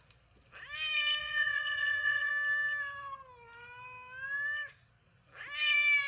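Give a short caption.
A domestic cat yowling in anger.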